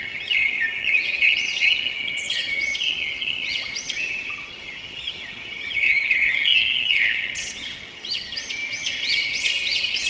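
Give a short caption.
Small birds chirping and twittering.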